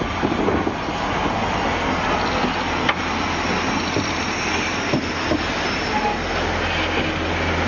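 Saddle-tank steam locomotive and its coaches rolling slowly past at close range, with wheel clicks and faint flange squeal. A steady low hum comes in over the last couple of seconds.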